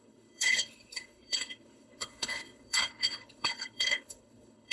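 A metal fork clinking and scraping against a ceramic plate while cutting into a slice of pie: about a dozen short, ringing clinks at uneven intervals.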